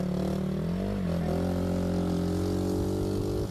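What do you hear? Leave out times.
Motorcycle engine running under way.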